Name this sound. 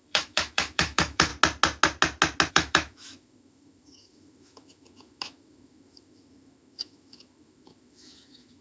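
mallet and chisel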